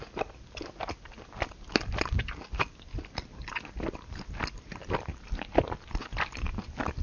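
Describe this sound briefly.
Close-miked eating: bites and chewing of pan-fried dumplings coated in a sticky sweet-spicy glaze.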